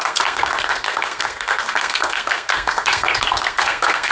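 Unripe green mango being chewed close to the microphone: a dense, steady crackle of crunching.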